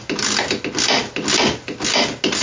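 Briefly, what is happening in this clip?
Socket ratchet on an extension backing out a steering-box mounting bolt.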